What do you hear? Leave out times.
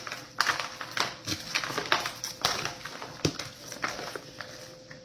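Fork tossing lettuce salad in a plastic container: crisp leaves rustling and crunching, with irregular sharp clicks as the fork knocks against the plastic.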